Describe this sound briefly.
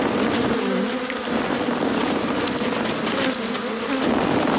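Honeybees buzzing.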